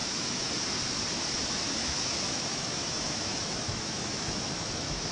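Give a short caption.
Whitewater rushing down rocky waterfall cascades, heard up close: a loud, steady roar of falling water.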